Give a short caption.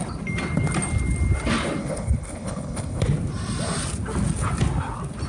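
Young Doberman barking in irregular bursts while a helper agitates it with a bite pillow.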